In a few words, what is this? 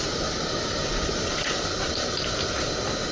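gas burner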